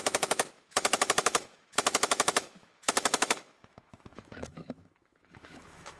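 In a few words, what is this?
machine gun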